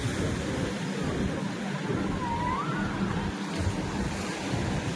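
Wave pool water surging and washing, a steady rushing noise. About two and a half seconds in, a short high sound wavers up and down in pitch over it.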